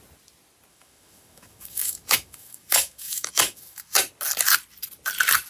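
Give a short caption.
Glossy slime worked by hand, stretched, folded and pressed flat, giving sharp sticky clicks and crackles in bunches with quiet gaps between.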